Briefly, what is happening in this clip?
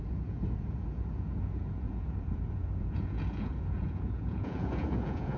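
Mobile jaw and impact crushers running: a steady heavy rumble of diesel engines under a continuous rattle and clatter of rock being crushed.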